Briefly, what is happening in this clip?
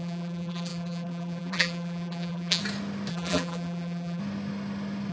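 Scattered clinks and knocks of kitchenware being handled on a counter: a metal pot lid, pans and a glass bottle.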